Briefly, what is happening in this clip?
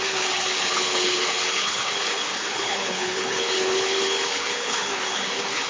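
Upright vacuum cleaner running on carpet, its motor whining steadily.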